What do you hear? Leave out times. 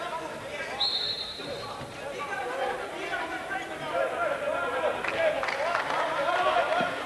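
Indoor handball game: the ball bouncing on the wooden court against a steady crowd din.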